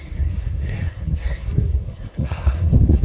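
Wind buffeting the microphone as a low, uneven rumble that grows louder in the last second, with footsteps trudging through soft sand.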